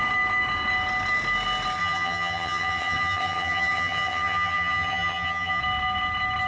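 Dutch AHOB level-crossing warning bells ringing steadily, several bells at once at a few fixed pitches, while the barriers come down: the crossing is warning of an approaching train.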